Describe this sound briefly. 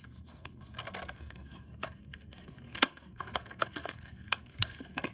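A Matchbox toy truck's clear plastic box with card backing being pried open by hand: scattered crinkles and crackles of plastic.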